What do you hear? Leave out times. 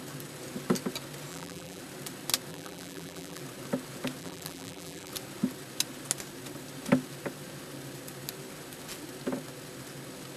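Small irregular clicks and taps of tiny screws and fingertips on an opened MacBook Pro's case as the battery screws are put back in, over a steady low hum.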